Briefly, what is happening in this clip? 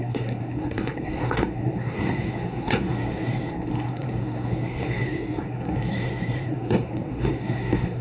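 Utility knife scraping and cutting along the perforations of a cardboard advent-calendar door, with a few sharp clicks.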